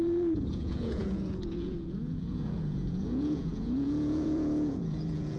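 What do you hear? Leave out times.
Off-road racing buggy engines revving hard through a dirt corner, the pitch rising and falling again and again with throttle and gear changes as cars pass one after another.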